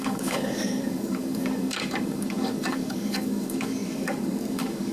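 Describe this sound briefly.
A metal pin punch clicking and tapping against the cam of a Seeburg 100 jukebox mechanism while driving out the cam's pin: scattered light metallic clicks.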